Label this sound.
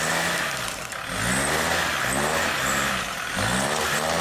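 car engine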